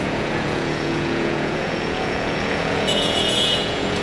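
Busy street noise with motor vehicle engines running close by. About three seconds in, a brief high-pitched sound cuts through for under a second.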